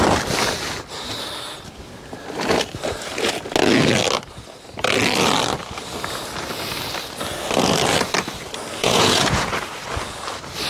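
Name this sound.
plastic sheeting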